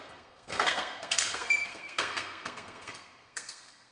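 A large leather sofa knocking and scraping against a door frame and glass door while being forced through a narrow doorway: a string of knocks, with a short squeak partway through.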